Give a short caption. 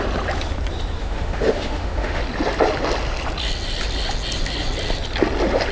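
Shallow river water splashing and sloshing as a hooked chinook salmon thrashes at the surface, in irregular splashes over a low steady rumble.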